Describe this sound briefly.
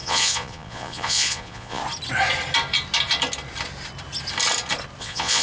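Hand ratchet wrench clicking in runs of quick strokes with short breaks, tightening the nuts on an exhaust pipe clamp.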